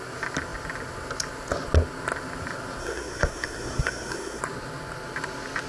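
Scattered clicks and knocks of objects and the camera being handled, the loudest a sharp knock about one and a half seconds in and another about a second and a half later, over a faint steady hiss.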